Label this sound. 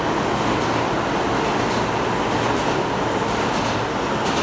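subway train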